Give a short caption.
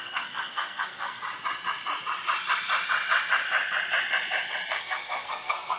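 N scale Kato Union Pacific 844 steam locomotive model running past.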